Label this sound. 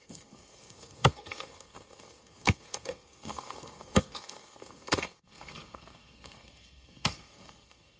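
hoe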